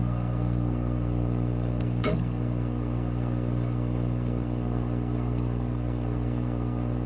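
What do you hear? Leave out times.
Microwave oven running with a steady electrical hum while a pocket LCD TV cooks inside.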